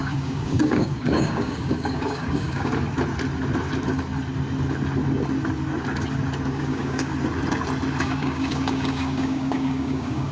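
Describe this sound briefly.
Long-reach hydraulic excavator's diesel engine running at a steady hum, with rocks knocking and grinding as the bucket handles boulders.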